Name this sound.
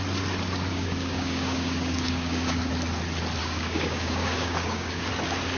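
engine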